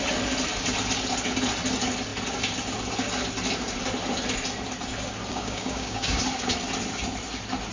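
Hot water being poured from a pot through a strainer of sorrel into a large stainless steel stockpot: a steady splashing pour.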